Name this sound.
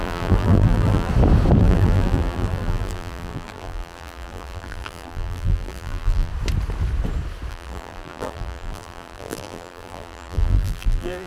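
wind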